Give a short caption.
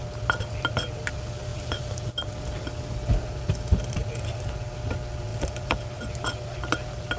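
A spoon clinking and scraping in a small glass bowl of sardines in tomato sauce: scattered light clicks and taps, over a steady low hum.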